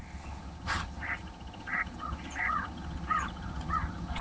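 Mallard-type quacking: scattered faint quacks, then a loud, fast run of quacks starting near the end.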